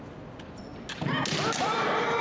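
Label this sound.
shinai strikes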